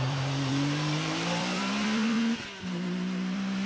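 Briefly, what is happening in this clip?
Rally car engines launching from a stage start.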